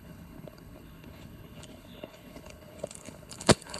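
Low steady background rumble with scattered light clicks, then a sharp knock near the end as the recording phone is picked up and handled.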